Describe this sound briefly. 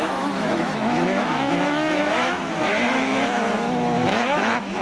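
Engines of racing buggies revving up and down through the turns, with several engines overlapping. The pitch rises and falls over and over.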